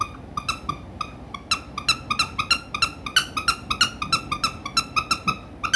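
Squeaky plush toy squeaking in quick, uneven succession, several short high squeaks a second, as a miniature dachshund bites and chews it.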